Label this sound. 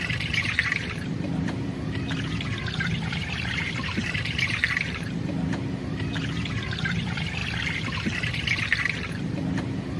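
water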